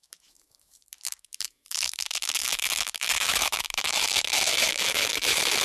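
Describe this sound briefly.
A Velcro hook-and-loop fastener being slowly peeled apart close to the microphone: a loud, dense crackling rip.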